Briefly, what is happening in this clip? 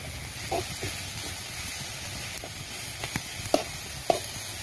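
Leafy greens stir-frying in a wok.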